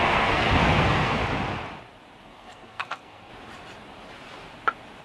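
Strong wind buffeting the microphone, fading out about one and a half seconds in. Then a quiet van interior with a few light clicks of kitchen tongs against a plate.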